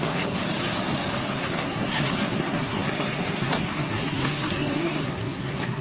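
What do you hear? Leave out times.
Steady low hum of an engine running, with a few faint clicks scattered through it.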